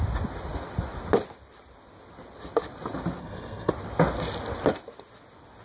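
Sword point stabbing a wooden shield covered in t-shirt fabric: a 440 stainless steel M-Tech Defender Extreme blade strikes the half-inch wood again and again, a series of sharp knocks with the loudest about one and a half seconds in and again about five seconds in. The wood stops the point each time.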